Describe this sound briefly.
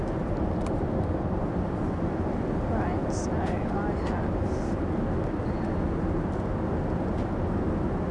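Steady cabin noise of a Boeing 787 Dreamliner in cruise: a constant low rush of engine and airflow.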